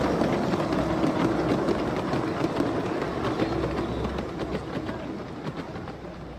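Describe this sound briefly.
Gauge 3 model goods train, a battery-electric saddle-tank engine hauling wagons, rolling along raised garden-railway track.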